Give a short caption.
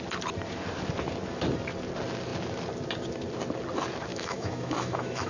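Someone chewing and biting food.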